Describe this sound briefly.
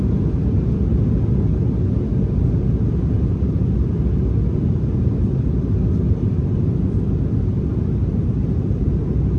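Steady low rumble inside the cabin of a regional jet airliner as it taxis, with the engines running at low power and the plane rolling along the taxiway.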